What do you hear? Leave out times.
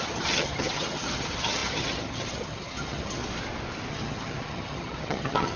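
Diced bell pepper and cucumber being tossed by a gloved hand in a glass bowl.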